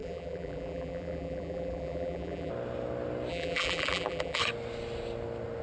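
Steady drone of a paramotor engine flying overhead, its pitch creeping slightly upward. A quick cluster of sharp clicks comes about four seconds in.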